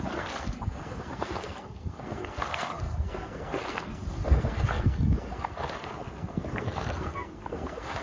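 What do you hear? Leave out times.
Wind buffeting the microphone in uneven low gusts.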